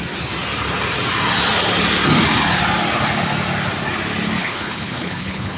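A motor vehicle passing close by: its sound swells to a peak about two seconds in, then fades away.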